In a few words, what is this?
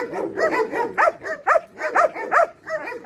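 dog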